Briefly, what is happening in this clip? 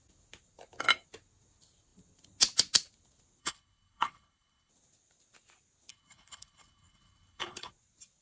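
Small scissors snipping lipstick bullets off their tubes, with the plastic lipstick tubes clicking as they are handled.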